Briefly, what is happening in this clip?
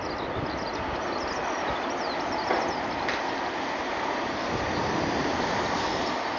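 Meitetsu 2000-series μSKY electric express train running past on an elevated concrete viaduct.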